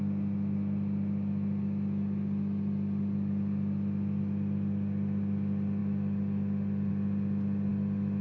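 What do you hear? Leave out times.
LG microwave oven running, heating a dish of dried fish. It gives a steady hum with a strong low tone and fainter steady tones above it.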